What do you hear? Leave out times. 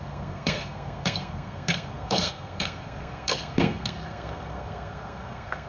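Metal ladle clanking and scraping against a thin metal wok while stir-frying.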